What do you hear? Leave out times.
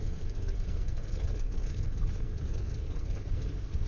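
Car engine and tyre noise heard from inside the cabin while driving slowly over a muddy dirt road: a steady low rumble with a faint engine hum.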